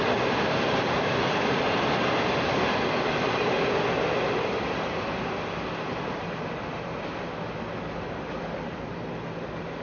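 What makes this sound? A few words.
passenger train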